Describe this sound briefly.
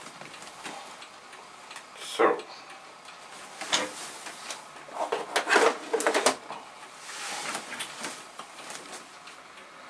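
Objects being handled and moved about on a table: scattered light clicks and knocks at irregular intervals.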